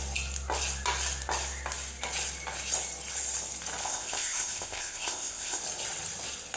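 Wooden spatula stirring and scraping whole spices, dried red chillies and curry leaves as they dry-roast on low flame in a coated kadai, with scattered light clicks of seeds and chillies knocking about the pan. A low steady hum fades out about five seconds in.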